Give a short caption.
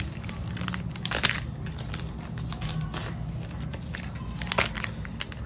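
Sheet-mask sachets crinkling and rustling as hands shuffle through a stack of them, with scattered sharp crackles of the packets.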